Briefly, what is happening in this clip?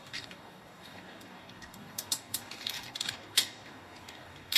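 Metal clinks and clicks of rope rescue hardware, carabiners and pulleys, being handled and clipped onto the rope and anchor.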